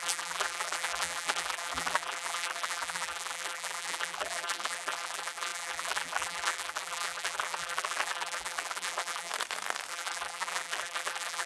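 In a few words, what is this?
rain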